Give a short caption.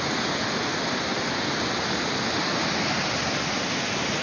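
Waterfall rushing down sloping rock slabs: a loud, steady sound of cascading water.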